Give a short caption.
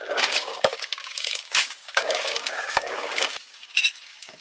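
Metal ladle stirring and scraping in an open pressure-cooker pot.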